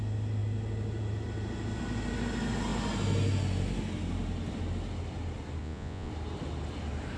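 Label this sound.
train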